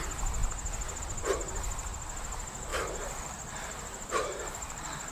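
A man exhales sharply in a steady rhythm, about once every second and a half, as he reaches up on each squat-to-overhead-press rep; the first breath, near the start, is a short falling grunt. Insects trill steadily behind him in a high, fast-pulsing tone.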